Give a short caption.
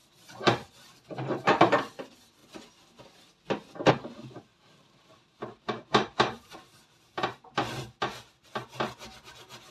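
Wire oven rack being scrubbed with a soap sponge: repeated rasping strokes, broken by sharp clanks of the metal rack knocking against the sink.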